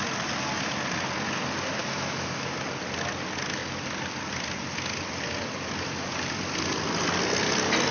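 Avro Lancaster bomber taxiing, its four Merlin V12 piston engines and propellers running steadily, growing louder near the end as it comes closer.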